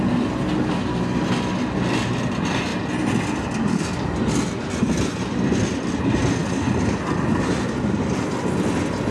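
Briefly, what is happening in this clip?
Freight cars of a passing manifest train (covered hoppers, gondolas and tank cars) rolling by close at hand: a loud, steady rumble of steel wheels on rail, with frequent clicks as the wheels cross rail joints.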